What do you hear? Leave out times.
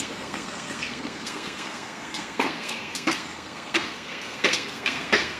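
Building-site noise.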